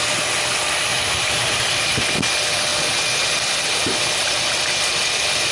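Oliebollen batter deep-frying in a pot of hot oil: a steady sizzling hiss, with one sharp click about two seconds in and a couple of fainter ones later.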